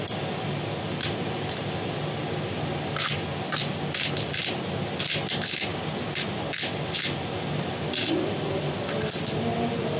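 Irregular small metal clicks and clinks, about fifteen, bunched together in the middle: small bolts and nuts being picked up, handled and set down during chassis assembly. A faint steady hum runs underneath.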